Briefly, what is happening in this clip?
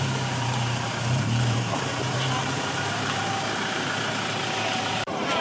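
Road traffic.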